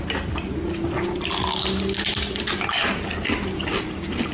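Slurping pho rice noodles and chewing: wet mouth smacks and sucking, loudest about two to three seconds in.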